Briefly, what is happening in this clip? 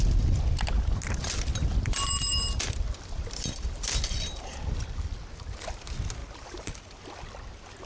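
Pruning shears cutting twigs and branches of riverside brush: a scatter of sharp snips and snaps, with twigs crackling as they are pulled away.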